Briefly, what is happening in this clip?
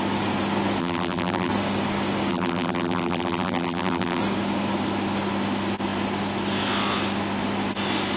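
Bench polishing motor running with a cloth buffing wheel spinning, giving a steady low hum.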